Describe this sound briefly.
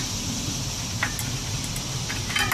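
A few sharp clicks.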